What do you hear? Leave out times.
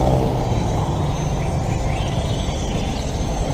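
Steady low rumble of road traffic.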